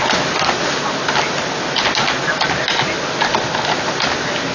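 Typing on a computer keyboard: irregular, scattered key clicks, some louder than others.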